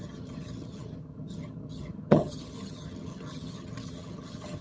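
Wooden spoon stirring oat-flour cookie dough in a plastic mixing bowl, with one sharp knock a little over two seconds in.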